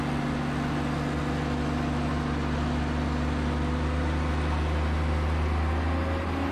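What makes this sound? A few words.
engine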